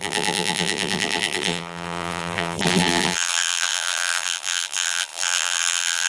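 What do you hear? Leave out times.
A 5/8-inch bowl gouge cutting into a hard cherry plum bowl blank spinning on a wood lathe at about 550 RPM, a loud fast rhythmic chatter.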